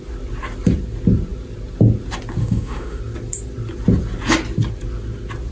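Handling noise as a metal Jubilee clip is worked over the neck of a bagpipe bag onto the chanter stock: irregular soft knocks, small clicks and rustling, the strongest knock about one and a half seconds in.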